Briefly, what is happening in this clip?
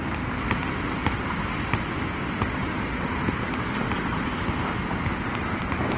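A basketball is being dribbled on a hard outdoor court.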